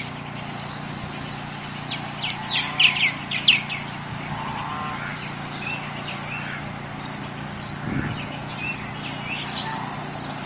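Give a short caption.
A swan goose calling with short, repeated honks, amid loud bursts of rapid, high chirping from other birds.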